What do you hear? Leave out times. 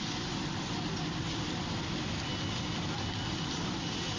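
Steady machinery noise of a running puffed rice-crispy cereal production line, with its mesh conveyor carrying the puffed pieces, a low rumble under a hiss.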